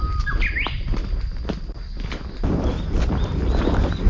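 Footsteps on a forest path with wild birds calling: a whistled call that rises in pitch about half a second in, then short high chirps near the end, over a thin steady high tone.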